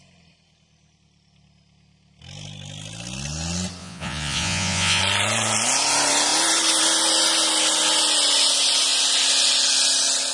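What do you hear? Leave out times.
An SUV's engine revving hard under load as it climbs a snowy slope.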